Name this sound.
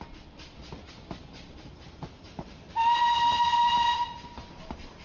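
train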